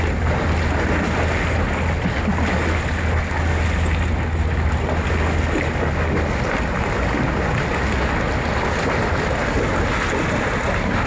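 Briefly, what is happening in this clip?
Water sloshing and splashing steadily as several dogs and a man wade through water pooled on top of a sagging pool cover.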